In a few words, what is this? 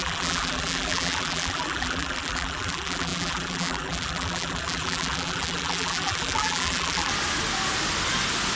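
waterfall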